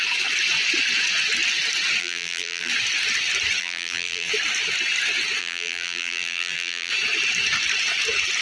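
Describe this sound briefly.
Steady, high-pitched forest background hiss with a thin held tone running through it, unchanging throughout.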